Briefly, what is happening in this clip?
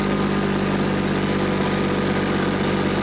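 Heavy diesel engine running steadily, loud and close.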